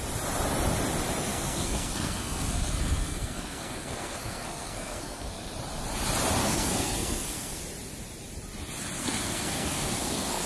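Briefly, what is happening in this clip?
Small sea waves breaking and washing up a sandy beach.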